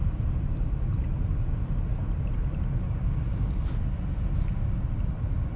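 Steady low rush of moving water and wind at a rocky shoreline, with faint small splashes and drips as a large snook is held in the water to revive it.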